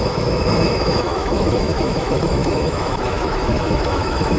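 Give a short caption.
Steady rumbling hiss of a portable gas stove's burner under a pan of boiling ramen broth.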